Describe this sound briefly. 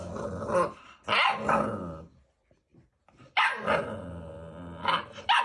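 American Bully puppies, about two months old, growling and yapping: a low growl breaks into sharp puppy barks, more growling and barks follow.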